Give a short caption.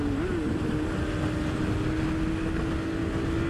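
Motorcycle engine running at road speed.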